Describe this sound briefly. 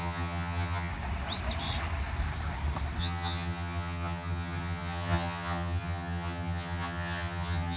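A bird giving short, high chirps.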